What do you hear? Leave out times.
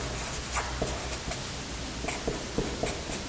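Felt-tip marker writing on paper: faint, short, scattered strokes and taps as the letters are drawn.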